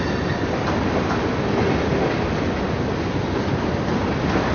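Freight train's boxcars rolling past at close range: a steady rumble of steel wheels on rail, with a few faint clicks as wheels cross rail joints.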